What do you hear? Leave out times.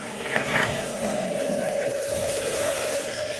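Vacuum cleaner hose sucking dry macaroni and debris out of a shag rug, the pasta crackling and rattling up the hose in many quick hits.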